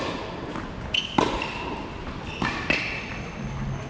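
Tennis ball struck by rackets and bouncing on a hard court during a rally: a few sharp pops roughly a second apart, ringing briefly under the covered hall's roof.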